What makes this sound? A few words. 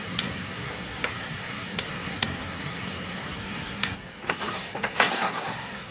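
cooking pot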